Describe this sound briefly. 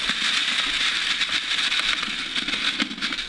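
Josh's Frogs False Bottom drainage pellets poured from a plastic cup into a glass terrarium: a steady hiss of granules streaming and landing, with scattered clicks.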